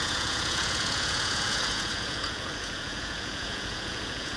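Small motor scooter engine idling steadily.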